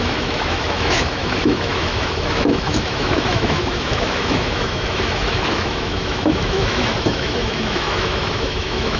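Small river boat under way: a steady rush of water and wind, with three short knocks, the loudest about two and a half seconds in.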